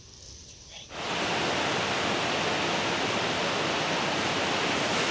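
Wind blowing through trees and grass: a steady, even rustling hiss that starts abruptly about a second in, after a near-quiet moment.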